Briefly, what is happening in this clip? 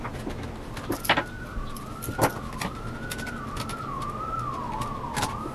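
Small sharp clicks of laptop screws and a screwdriver against the plastic bottom case.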